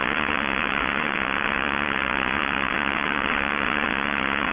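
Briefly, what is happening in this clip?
Steady hiss with a faint low hum from an open, silent broadcast audio line.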